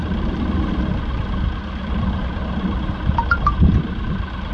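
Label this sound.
boat motor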